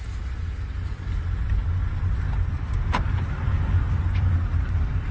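Steady low rumble of a car driving slowly, heard from inside the cabin, with a brief click about halfway through.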